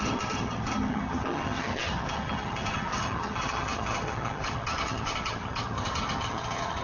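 Hand-held hot wire cutter drawn along a wooden template through foam: scratchy crackling and small clicks over a steady low hum, with two sharper knocks about one and a half seconds in.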